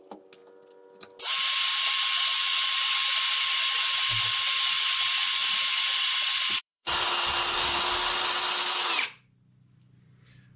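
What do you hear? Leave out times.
Parkside Performance PSBSAP 20-Li A1 brushless cordless drill running in first gear at low speed, a thin twist bit that is not very sharp cutting into 5 mm thick steel.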